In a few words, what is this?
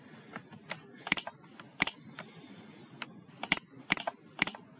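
computer mouse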